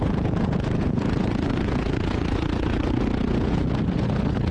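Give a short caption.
Yamaha XT660X single-cylinder motorcycle running steadily through its exhaust, with heavy wind noise on the microphone.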